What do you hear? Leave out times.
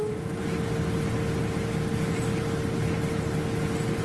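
Diesel-hauled train running along the track, a steady drone of engine and running gear with a constant hum.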